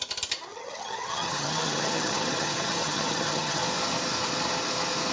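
KitchenAid 7-quart bowl-lift stand mixer switched on with a few quick clicks. Its motor winds up in pitch over about a second, then runs steadily with a constant hum and whine.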